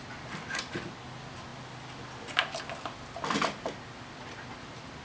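Handling noise from a string trimmer's red plastic engine cover and engine on a wooden workbench: about five short, light clacks and knocks, the loudest about two and three seconds in.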